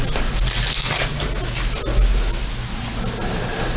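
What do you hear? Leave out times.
Foil wrapper of a Topps Cosmic Chrome baseball card pack being torn open by hand.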